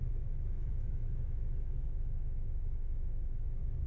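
Inside a moving car's cabin: a steady low rumble of engine and road noise while driving.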